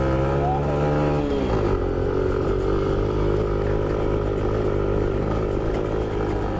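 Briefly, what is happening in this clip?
Honda Pop 110i's 110 cc single-cylinder four-stroke engine running, its pitch rising and falling with the throttle for most of the stretch.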